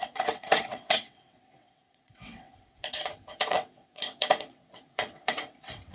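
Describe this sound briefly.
Quick runs of small, sharp clicks and rattles from hands working the carbon wing's centre joint and push-rod linkage of a Vortex 3 hand-launch glider, in three bursts with short pauses between, over a faint steady hum.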